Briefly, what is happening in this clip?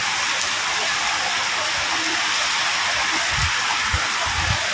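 Steady rain falling, an even hiss without a break.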